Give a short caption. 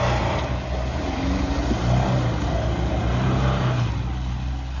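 Lada Niva engine running while under way, its revs rising and falling.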